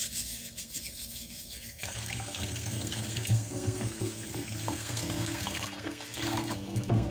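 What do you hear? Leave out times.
Tap water running into a stainless steel sink while lemons are rubbed and rinsed under the stream.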